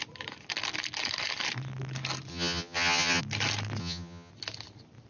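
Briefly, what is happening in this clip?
Plastic packaging bags crinkling and rustling as they are handled, in irregular bursts with short light knocks and clicks between them.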